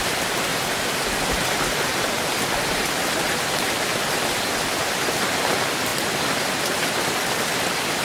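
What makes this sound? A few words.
rain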